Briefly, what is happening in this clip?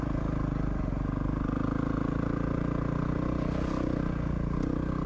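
A 250cc single-cylinder dual-sport motorcycle engine being ridden on a dirt trail.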